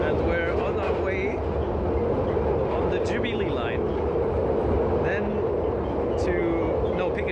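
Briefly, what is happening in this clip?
Loud, steady rumble of a London Underground train running, heard from inside the carriage.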